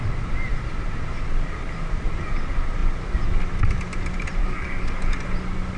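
Bicycle riding slowly, heard from a handlebar-mounted camera: a low, uneven rumble of wind and rolling on the microphone, with two sharp knocks from the bike jolting over bumps, about three and a half and five and a half seconds in.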